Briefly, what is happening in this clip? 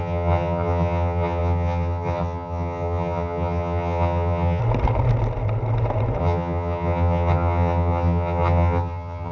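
Bicycle rolling fast over a concrete sidewalk, picked up through a handlebar-mounted GoPro: a loud, steady low rumble of road vibration and wind. A few short knocks come as the tyres cross joints in the concrete slabs.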